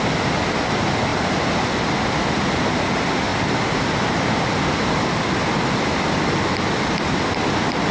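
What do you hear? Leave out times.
A fast river in spate, heavy with silt, rushing past in a loud, steady wash of water noise.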